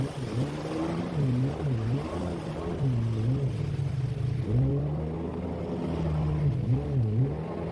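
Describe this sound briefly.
Jet ski engine running at speed over choppy water, its pitch repeatedly dipping and climbing back, with the rush of water and spray underneath.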